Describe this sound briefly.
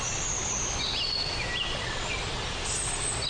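Songbirds chirping and singing over a steady hiss of nature ambience.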